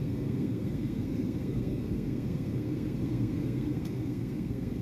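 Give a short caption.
Steady low rumble of a Boeing 757-200's jet engines and the airflow past the fuselage, heard from inside the passenger cabin as the airliner is on approach.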